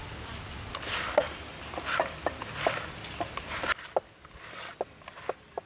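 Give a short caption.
Sharp clicks and taps from handling clay pots and sliced brinjal.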